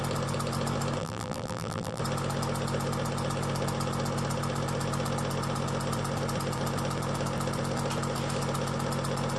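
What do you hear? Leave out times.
Peake Engines No. 3 model steam engine with a sun-and-planet drive running steadily, its fast, even exhaust beats over a steady hum.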